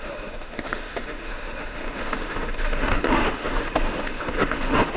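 Mountain bike rolling fast down a loose gravel track: tyres crunching over stones and the bike rattling, with a steady low rumble of wind on the microphone. The clatter grows louder and busier about three seconds in.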